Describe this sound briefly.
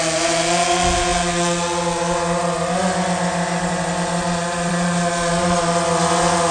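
DJI Phantom 3 Professional quadcopter's four propellers buzzing steadily as it hovers a few feet up and settles onto grass, the pitch shifting a little as it moves.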